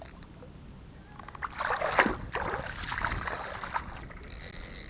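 Wet handling noise of a freshly caught mullet being unhooked and put away: a burst of rubbing, slapping and watery sounds starting a little over a second in, loudest around two seconds, then tailing off.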